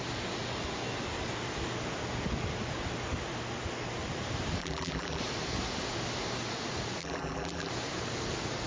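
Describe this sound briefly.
Surf breaking and washing up a sandy shore, a steady rushing wash of waves, with wind buffeting the microphone.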